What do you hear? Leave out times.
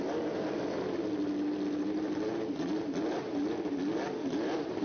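Historic Formula 1 racing engines revved in the pit garage, several cars heard in turn, blipped up and down repeatedly.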